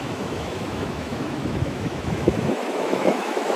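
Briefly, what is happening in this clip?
Waves washing onto a sandy beach, a steady hiss of surf with wind buffeting the microphone.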